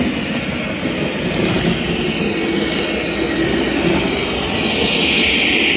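H0-scale model train, a red regional railcar, running along the layout's track: a steady motor and wheel hum with hiss that grows louder as it passes close, about four and a half seconds in.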